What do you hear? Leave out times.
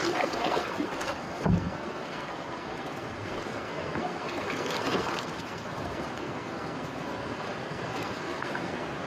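River water rushing past a canoe, growing steadily louder as it runs into whitewater rapids. A few sharp knocks of the paddle against the canoe's hull stand out.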